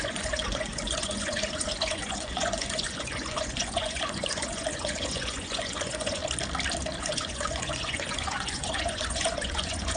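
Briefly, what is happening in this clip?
Aquarium water trickling and bubbling steadily, a continuous crackle of small splashes over a wavering mid-pitched hum.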